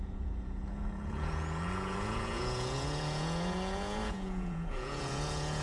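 Turbocharged 1.6-litre Mazda Miata four-cylinder engine under hard acceleration, heard from the open cockpit. It runs steady at first, then the revs climb, drop at an upshift just under four and a half seconds in, and climb again.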